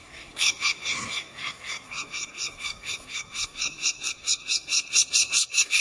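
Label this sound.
peregrine falcon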